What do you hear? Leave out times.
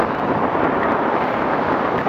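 Steady rush of wind over the microphone of a moving bicycle-mounted camera, mixed with the running of car traffic on the road alongside.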